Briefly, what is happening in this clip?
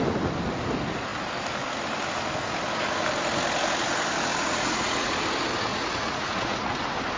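Jet airliner passing overhead on its approach to land.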